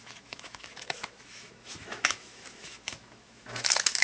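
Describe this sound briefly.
Trading-card pack wrappers being torn open and crumpled by hand.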